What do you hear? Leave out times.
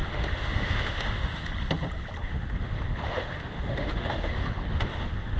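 Wind buffeting the microphone in a steady rumble, over the hiss of water rushing past the hull of a small sailboat running downwind.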